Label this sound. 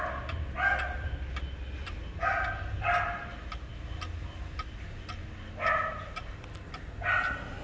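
clock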